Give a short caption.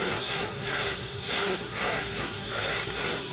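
Align T-Rex 700E electric RC helicopter flying aerobatic manoeuvres: a steady high motor whine under rotor-blade swishes that swell and fade as it flips and turns.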